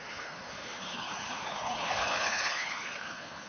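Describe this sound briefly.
Radio-controlled model aircraft making a fast low pass.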